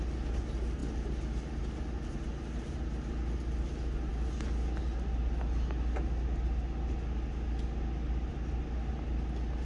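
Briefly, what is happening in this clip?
Steady low rumble of room noise with no speech, broken by a few faint knocks as barefoot students move about on the mats.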